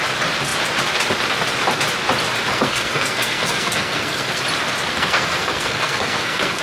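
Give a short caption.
A steady hiss of noise.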